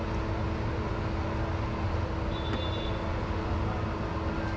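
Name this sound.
street traffic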